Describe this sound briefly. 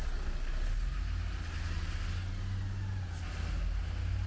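Road traffic.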